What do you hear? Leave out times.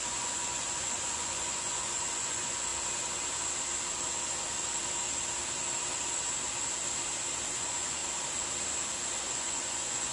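Shop vac run on its blow setting as a grooming blower, a super loud steady rush of air with a high whine, blown through an English Angora rabbit's long wool to separate the matted strands.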